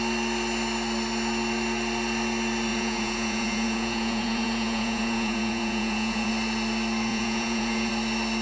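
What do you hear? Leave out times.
Pantograph engraving machine's spindle motor running at a steady speed with a constant hum and whine while the cutter engraves lettering into wood.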